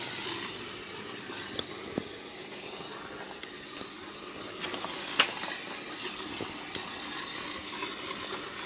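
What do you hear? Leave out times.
Water running and splashing in a hydroponic nutrient reservoir tank, a steady wash of noise with a few low handling bumps.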